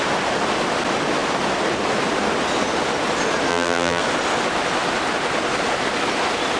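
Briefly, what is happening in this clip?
Rushing water of a small waterfall cascading over rocks, a steady full hiss.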